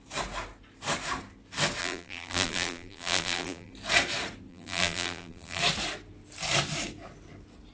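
Kitchen knife chopping a red onion on a plastic cutting board: a steady run of rasping slicing strokes, roughly one every two-thirds of a second, stopping near the end.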